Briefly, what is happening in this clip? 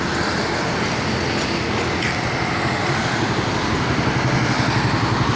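Street traffic: a steady hum of engines and tyres.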